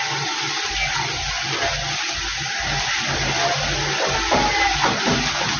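Chopped onions sizzling in hot oil in a frying pan: a steady hiss with a few faint clicks.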